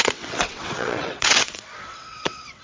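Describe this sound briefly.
A multi-shot consumer aerial fireworks cake firing shot after shot. There are about a dozen sharp bangs at uneven spacing, with crackling between them.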